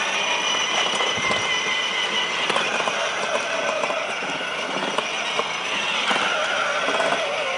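Children's battery ride-on toy Mercedes with two 6 V motors driving: the electric motors and gears whine steadily under a rattling rumble of its hard plastic wheels rolling over brick paving.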